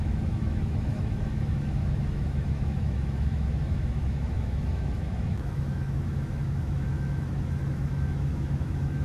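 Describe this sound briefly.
Bus engine running: a steady, loud low drone with vehicle noise.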